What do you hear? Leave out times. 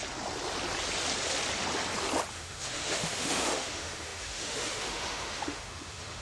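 Small sea waves washing at the shoreline with wind on the microphone, a steady noise.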